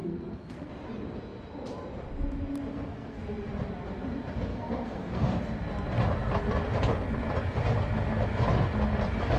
Soundscapes > Urban
Berlin - escalator hard
I recorded this while visiting Berlin in 2022 on a Zoom field recorder. This is the sound of an escalator at one of the metro stations.
traveling, public-transport, fieldrecorder, berlin, germany